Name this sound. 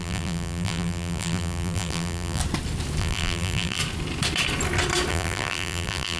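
clicks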